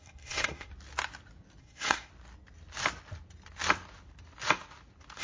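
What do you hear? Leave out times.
Knife slicing through Napa cabbage leaves on a cutting board.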